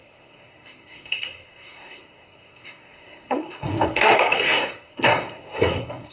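Small objects being handled and set down, faint clicks at first, then a few louder clatters and knocks between about four and six seconds in.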